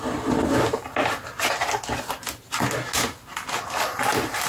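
Paper instruction leaflets rustling as they are pulled from the lid pocket of a plastic tool carrying case, with a few sharp clicks and knocks of the plastic case being handled.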